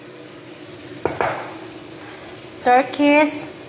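A metal spoon knocks once against a glass spice jar about a second in, over steady frying from the pot on the stove. Near the end comes a brief sound of a voice.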